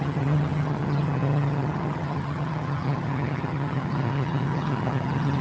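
Low, steady drone of held low notes that shift in pitch a few times, over a soft background hiss.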